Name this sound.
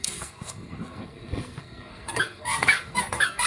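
squeak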